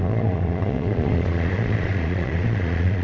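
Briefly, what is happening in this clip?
Running noise of a moving passenger train heard from inside the carriage: a loud, steady low rumble of wheels on the rails.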